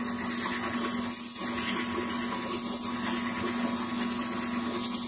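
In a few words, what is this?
polishing wheel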